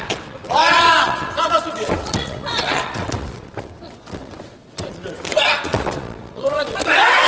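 Taekwondo sparring in a reverberant hall: scattered thuds of kicks and feet striking on the mat and padded body protectors, with loud shouting voices about half a second in and again near the end.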